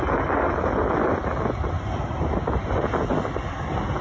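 Jet airliner's engines at takeoff power on its takeoff roll, a low, rough roar, mixed with wind buffeting the microphone.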